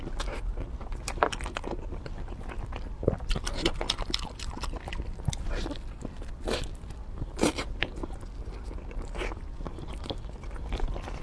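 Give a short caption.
Close-miked eating: a person biting and chewing food, with many sharp, irregular mouth clicks.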